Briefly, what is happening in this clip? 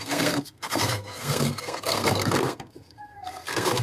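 Fingers scraping frost off the inside of a freezer compartment: repeated scraping strokes.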